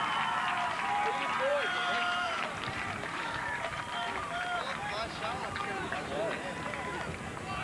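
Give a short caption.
Several voices of soccer players and onlookers shouting and calling over one another, with scattered short knocks.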